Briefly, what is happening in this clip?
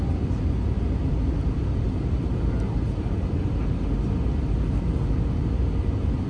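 Steady low rumble inside the cabin of an Airbus A321 airliner: engine and airflow noise heard from a passenger seat.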